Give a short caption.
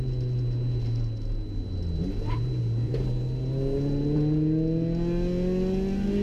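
Honda Civic EG's B18C 1.8-litre VTEC four-cylinder engine pulling hard on track, heard from inside the cabin.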